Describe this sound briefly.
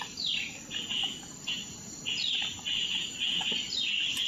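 Forest ambience: a steady high-pitched insect drone, with scattered clicks and rustles of fruit being picked up from dry leaf litter.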